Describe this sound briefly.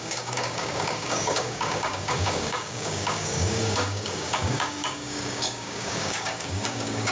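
Hand tools working a bolt and nut on a kart's steel mounting bracket: a hex key and spanner clicking and clinking against the metal in many short, irregular taps.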